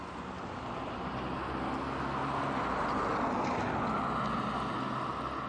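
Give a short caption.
Cars passing along a city street, their tyre and engine noise swelling and fading.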